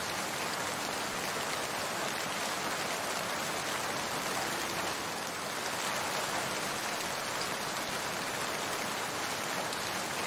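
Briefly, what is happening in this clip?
Steady rain falling, an even, continuous hiss of many drops.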